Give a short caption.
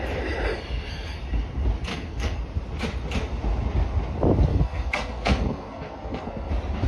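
JR East E233-5000 series electric train rolling past close by as it pulls out, a loud steady running rumble of wheels and motors.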